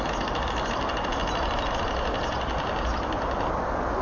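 Steady low background rumble, with a fast, high-pitched rattle of evenly spaced clicks that stops shortly before the end.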